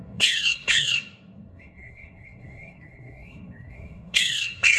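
Alexandrine parakeet squawking while it is spoon-fed: two loud harsh squawks about half a second in, a run of about six soft short chirps, then two more loud squawks near the end.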